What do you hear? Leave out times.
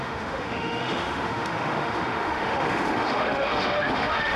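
A steady outdoor rushing noise with indistinct voices calling over it.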